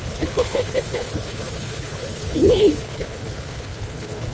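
Water from splash-pad fountains spraying and splashing down in a steady hiss.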